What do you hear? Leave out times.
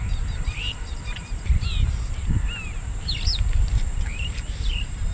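Small birds chirping on and off over a steady low rumble and a faint, steady high thin tone.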